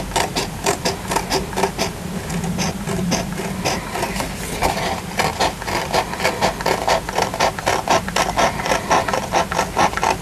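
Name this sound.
scissors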